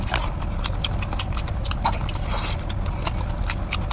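Close-up wet mouth sounds of biting into and chewing a whole cooked octopus head: a quick run of sharp clicks and smacks, with a short hiss of slurping about halfway through, over a low steady hum.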